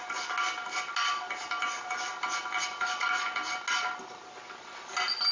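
Fingers spinning the plastic handle nut off a toilet's flush-handle shaft: a run of light clicks and taps against the empty porcelain tank, which rings briefly after each, then a second cluster of clicks near the end.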